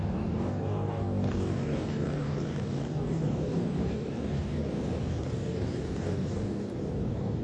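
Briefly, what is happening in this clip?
Motorcycle engine running under way, its pitch rising several times as it accelerates, over a steady rushing noise from riding at speed.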